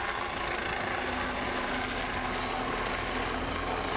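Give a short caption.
A low-flying helicopter, its rotor and engine running steadily and loudly.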